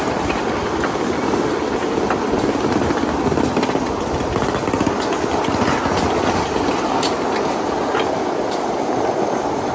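A 1/8-scale riding railroad train rolling along the track: a steady rumble with the wheels clicking over rail joints, and a quick run of clicks about five seconds in.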